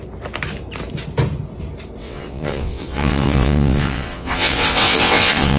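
A plastic spoon stirring cooked rice in a plastic container: light clicks and taps at first, then a louder scraping about four and a half seconds in.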